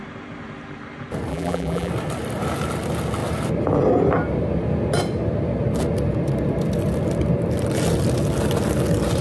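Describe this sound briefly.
Kitchen food-prep sounds: hands handling mushrooms on a ceramic plate, with light clinks and taps, over a steady hiss and hum.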